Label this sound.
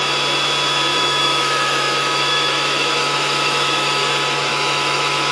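toy vacuum cleaner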